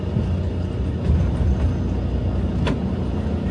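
Steady low rumble of a motor vehicle on the move, with two short sharp clicks or rattles near the end.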